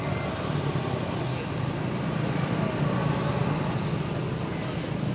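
Steady low hum of a motor vehicle engine running.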